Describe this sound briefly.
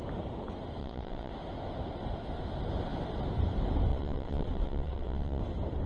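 Sea waves washing and breaking over a rock ledge, with wind buffeting the microphone.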